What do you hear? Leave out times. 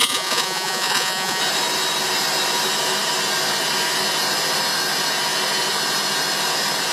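Electric stand mixer running steadily at high speed, its wire whisk beating egg whites into meringue.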